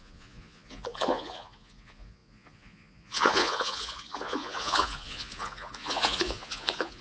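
A hooked bass splashing and thrashing at the water's surface, starting about three seconds in and going on in repeated splashes almost to the end.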